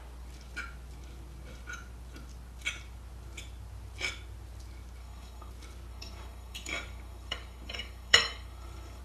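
Two metal forks clinking and scraping against a plate while pulling apart cooked chicken breast: irregular light taps, a few grouped close together, the loudest near the end.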